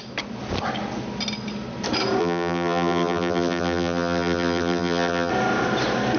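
A few light metal knocks, then about two seconds in the electric tube-rolling machine starts and runs steadily, driving the stainless steel handrail tube through its rolls to bend it into a helix.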